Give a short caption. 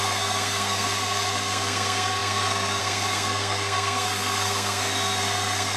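Metal lathe running steadily with the crankcase casting spinning on the faceplate as a tool cuts a taper into the venturi mouth; a constant hum with several fixed tones above it, unchanging throughout.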